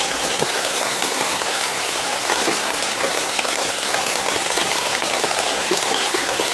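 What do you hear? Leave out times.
Steady rain, a dense patter of many small drops falling without letup.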